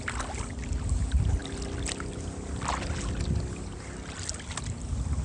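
Kayak paddle dipping into calm canal water, with short splashes and drips every second or so over a low rumble.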